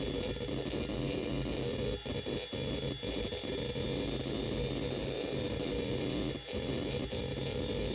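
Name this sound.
hard drive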